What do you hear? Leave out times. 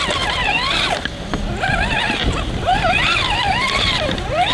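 Electric RC rock crawler's motor and drivetrain whining, the pitch rising and falling as the throttle is worked while the truck crawls over loose boards and rocks, with scattered knocks and clatter of the tyres and chassis on the obstacles.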